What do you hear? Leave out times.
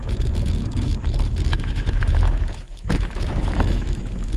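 Mountain bike rolling slowly over gravel and onto a dirt trail: knobby tyres crunching, a steady deep rumble, and scattered clicks and knocks from the bike over bumps.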